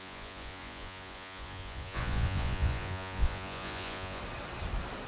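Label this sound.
insects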